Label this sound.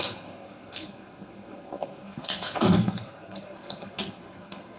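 computer keyboard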